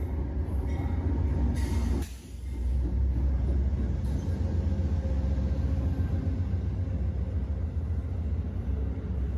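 Amtrak passenger train, a diesel locomotive followed by stainless-steel coaches, rolling past along a station platform: a steady heavy low rumble with wheel-on-rail noise. The sound dips briefly about two seconds in and fades out near the end.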